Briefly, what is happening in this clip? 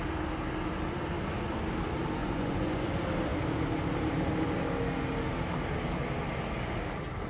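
Heavy diesel earthmoving equipment running steadily at a dirt construction site.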